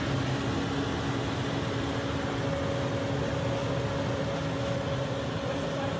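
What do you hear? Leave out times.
Kitchen range hood exhaust fan running steadily: an even whir with a constant hum.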